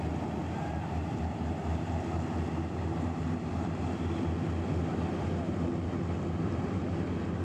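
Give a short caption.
Griffon 12000TD passenger hovercraft running at close range: a loud, steady drone from its ducted propellers and lift fans, mixed with the hiss of blown spray and wind on the microphone.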